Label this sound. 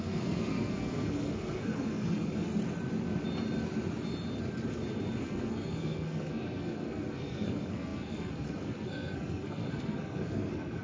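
wheel loader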